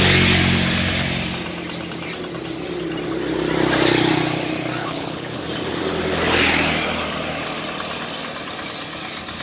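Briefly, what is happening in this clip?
Motor vehicles passing close by one after another.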